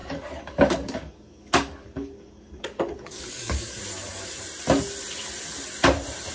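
Kitchen tap turned on, water running steadily into the sink from about two and a half seconds in. A few sharp knocks come before and during it.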